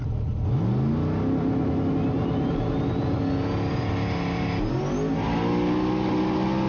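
Turbocharged LS V8 of a drag-radial Foxbody Mustang at full throttle, heard from inside the car. The engine note climbs sharply about half a second in and holds, dips and picks up again at a gear change near the middle, and a high whine rises steadily underneath.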